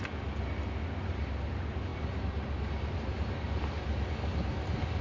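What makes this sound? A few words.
railroad bell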